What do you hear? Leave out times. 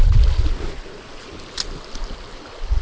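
Shallow creek water flowing over gravel, an even rushing trickle.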